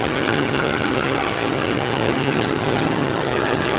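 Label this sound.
freight train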